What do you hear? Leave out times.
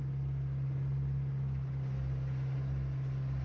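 Inboard engine of a motorized outrigger boat (bangka) running steadily underway, a loud constant drone, with water rushing along the hull.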